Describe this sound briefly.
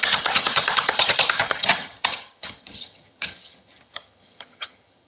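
A deck of tarot cards being shuffled or riffled by hand.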